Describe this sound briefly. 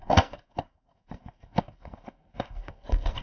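Trading card packs and cards being handled at a table: a wrapper crinkling and tearing, with many irregular light knocks and taps as cards and boxes are set down.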